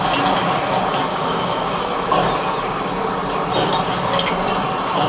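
Steady high-pitched drone of insects over an even outdoor hiss, with a few faint clicks.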